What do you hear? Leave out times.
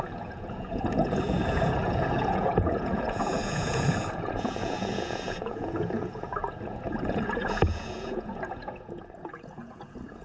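A scuba diver breathing through a regulator, heard underwater.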